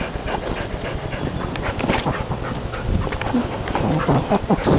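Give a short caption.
Small dog panting close to the microphone, with rustling throughout. Three short, louder bursts stand out.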